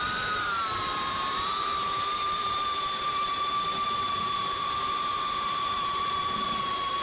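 Brushless motors and propellers of a GEPRC CineLog35 FPV drone whining steadily at an even throttle, as picked up by the onboard camera. The pitch wavers slightly in the first second and falls sharply at the very end.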